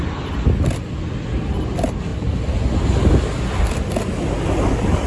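Sukhoi Superjet 100's twin PowerJet SaM146 turbofans on final approach: a steady jet rumble that swells a little as the airliner comes closer, with a few short crackles.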